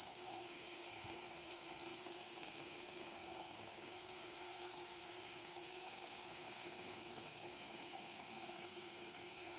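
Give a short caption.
A steady chorus of insects: one continuous high-pitched buzz that does not break.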